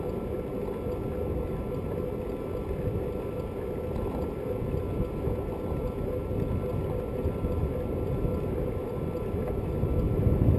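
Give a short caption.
Electric bike riding along a road with cars passing: a steady motor whine under wind and road rumble on the camera.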